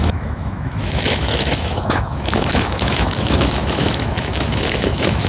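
Plastic bag of Miracle-Gro garden soil crinkling and rustling while soil is poured from it into small pots, a run of irregular crackles and patters that starts about a second in.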